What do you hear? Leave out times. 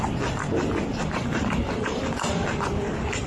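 Close-miked eating sounds: a person chewing a mouthful of rice and curry, with many short wet mouth clicks and smacks.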